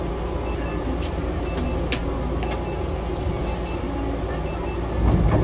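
Steady low hum of an exam room with small clicks of handling, faint short high beeps recurring, and a low thump near the end.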